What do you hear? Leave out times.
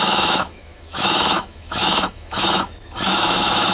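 Semto ST-NF2 7cc twin-cylinder four-stroke nitro glow engine being started: its small electric starter motor cranks it in about ten short presses.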